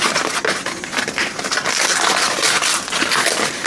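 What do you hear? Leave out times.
MRE entrée pouch being slid and worked out of its tight cardboard box: cardboard scraping and rustling in irregular strokes.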